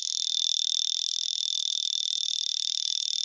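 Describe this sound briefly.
Vulcain Cricket calibre 120 wrist alarm (a Challfont Medalist) going off: its alarm hammer rapidly strikes the stainless steel pin in the double caseback, giving a loud, shrill, rapidly pulsing buzz.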